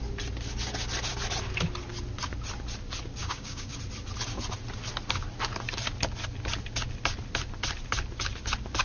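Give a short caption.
A cloth rubbed briskly back and forth over the leather upper of an Allen Edmonds Acheson tassel loafer, buffing it in a steady run of quick, short strokes.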